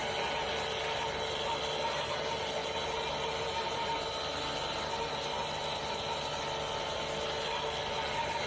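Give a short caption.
LLDPE stretch film extrusion line running steadily: a constant machine hum with several steady high whines.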